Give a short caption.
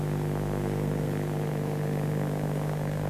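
Steady electrical mains hum with a stack of overtones, unchanging throughout, from the soundtrack of an old transfer.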